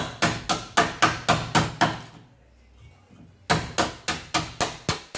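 Hammer striking the handle of a wood chisel cutting into the edge of a wooden door, two runs of about eight blows each at roughly four a second with a pause of about a second and a half between them. The chisel is squaring off the mortice for a door lock.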